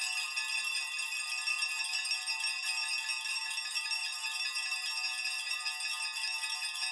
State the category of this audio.
Sound effects > Human sounds and actions